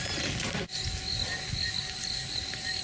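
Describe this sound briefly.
Bush ambience.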